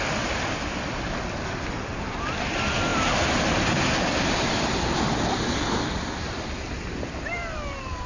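Surf washing up the beach, with a wave breaking and the wash swelling louder about three seconds in, and wind on the microphone. A few faint, short falling whistle-like calls come near the end.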